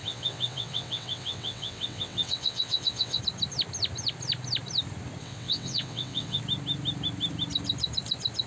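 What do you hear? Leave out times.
White-headed munia singing.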